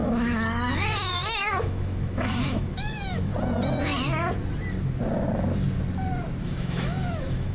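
Tiny kittens mewing, about seven high, wavering cries, the first one long and the loudest, the rest shorter and spread out, over a faint steady low hum.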